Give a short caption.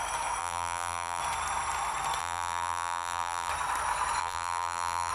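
A model railway train of Pullman coaches rolling steadily past, the wheels running on the track with a few faint clicks.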